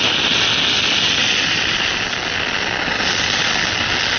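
3D-printed sugar rocket motor (potassium nitrate and powdered sugar propellant) burning with a steady, rushing hiss.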